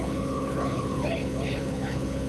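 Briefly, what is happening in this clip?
Motorboat engine running steadily with a low, even drone, with people's voices talking over it.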